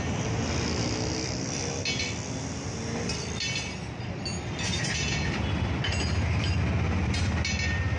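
Irregular sharp metallic clinks and taps, a dozen or so, over steady street traffic noise. A low engine rumble comes in about two-thirds of the way through.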